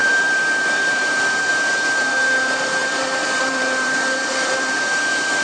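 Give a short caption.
Double-head CNC router with two 3.5 kW air-cooled spindles cutting a wooden board: a steady high spindle whine over a hiss of cutting.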